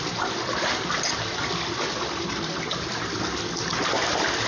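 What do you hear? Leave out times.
Pond water sloshing and splashing as people wade and drag a seine net of catfish through a concrete fish pond.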